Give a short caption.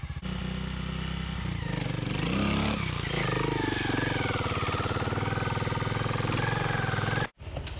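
Trials motorcycle engines.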